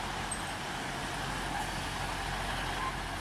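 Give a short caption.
Northern Class 150 Sprinter diesel multiple unit drawing slowly into the station: a steady low diesel engine hum under a rumble of wheels on rail that builds as it nears.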